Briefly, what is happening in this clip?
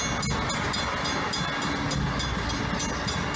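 MBTA commuter rail train with a diesel locomotive rumbling through a grade crossing as it pulls away.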